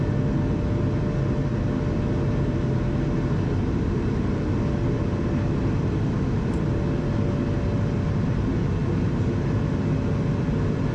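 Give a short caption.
Cabin noise of an Airbus A220 in flight, heard from a window seat over the wing: the steady low rumble and rush of its Pratt & Whitney PW1500G geared turbofans and the airflow, with a faint whine that comes and goes.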